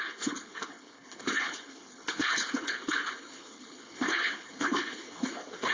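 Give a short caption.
Popcorn kernels popping inside an electric stir-type popcorn popper with a clear dome lid: more than a dozen sharp, irregular pops, some in quick pairs.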